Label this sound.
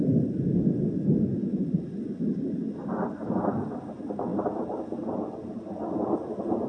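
thunder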